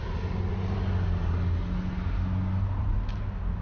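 A steady low mechanical hum over a general outdoor background hiss, with one short click about three seconds in.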